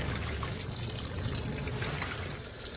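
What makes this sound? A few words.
washing machine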